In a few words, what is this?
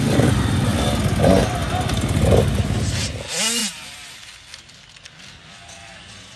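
dirt bike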